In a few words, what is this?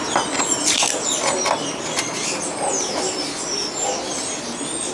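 desoldering pump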